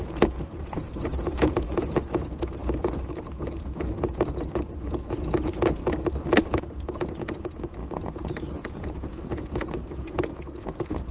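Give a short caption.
Tramper off-road mobility scooter driving over a stony gravel track: a steady electric-motor hum with the tyres crunching and the machine rattling over the stones.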